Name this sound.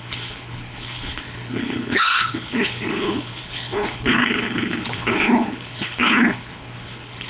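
dog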